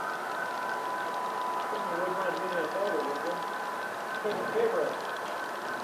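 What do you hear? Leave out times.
Model train of Union Pacific diesel locomotives pulling autorack cars rolling past on the layout track, with a steady high whine.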